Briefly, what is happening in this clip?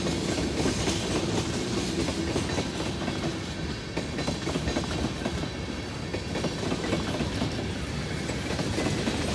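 Norfolk Southern mixed freight train's cars rolling past close by: a steady rumble of steel wheels on rail, with repeated clicks as the wheels pass over the track.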